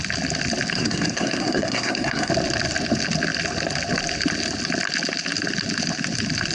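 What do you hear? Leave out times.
Underwater coral-reef soundscape: a steady crackle of many fine clicks over a constant hiss.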